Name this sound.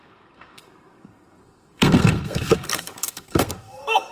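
air rifle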